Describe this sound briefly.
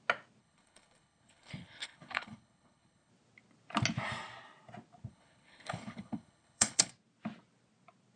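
Sparse clicks, knocks and rustles from gloved hands handling the housing of a partly disassembled Poulan 1800 Woodshark chainsaw.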